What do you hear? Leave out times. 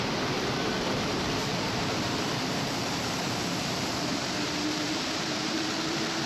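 Santiago Metro Line 2 rubber-tyred train running through the station: a steady rumble and hiss with an electric motor whine that slowly falls in pitch.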